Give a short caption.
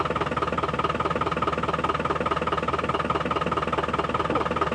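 Land Rover 300Tdi 2.5-litre four-cylinder turbodiesel, freshly rebuilt, idling steadily with a rapid even diesel knock just after a cold start at about minus 15 on the block heater and one glow-plug cycle.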